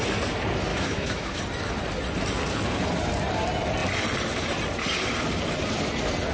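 Steady low rumble of a busy open-air food court, with indistinct voices in the background.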